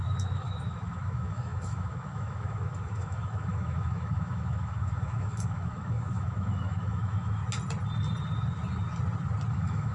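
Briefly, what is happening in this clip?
Steady low background rumble.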